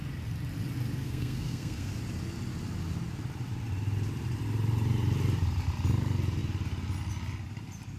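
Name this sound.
vehicle engine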